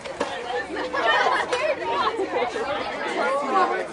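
Background chatter of several young people talking at once, with no one voice standing out.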